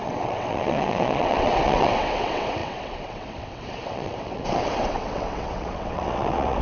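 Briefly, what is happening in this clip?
Ocean surf: waves rushing in, swelling and fading.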